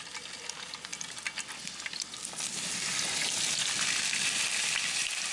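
Mackerel steaks frying in hot oil in a pan, a crackling sizzle that gets louder about two and a half seconds in.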